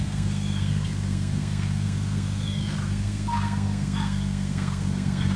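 A steady low engine hum, with short downward-sliding bird chirps repeating about once a second over it.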